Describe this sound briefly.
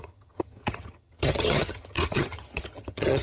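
Packaging handled close up: clicks, taps and knocks of a cardboard gift box and the items inside it, in short bursts separated by silent gaps.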